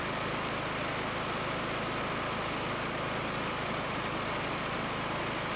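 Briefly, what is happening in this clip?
Kohler Courage lawn-tractor engine running steadily on a short test run after a valve clearance adjustment.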